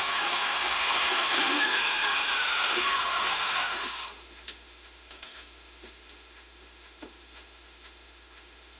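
Hand-held electric drill running steadily with a high whine as the bit bores through a small tab into a wooden block. The pitch sags slightly under load before the drill stops about four seconds in. A few light clicks follow, the sharpest about a second after the drill stops.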